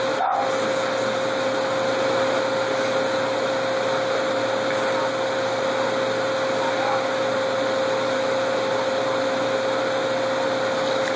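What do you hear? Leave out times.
Steady electrical hum, a single constant tone over a faint hiss.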